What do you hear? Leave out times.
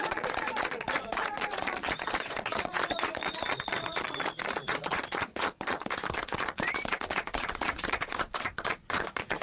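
A small group of people applauding with hand claps, with voices calling out over the clapping.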